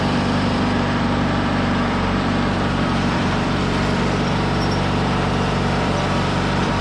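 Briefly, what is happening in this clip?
John Deere 420 garden tractor's twin-cylinder Onan engine running steadily under way, a constant even drone while the tractor works its blade along a gravel drive.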